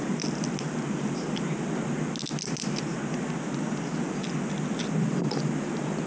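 Boiled crawfish shells cracked and peeled by hand: a few faint clicks, then a quick cluster of cracks about two seconds in and another crack a little before the end.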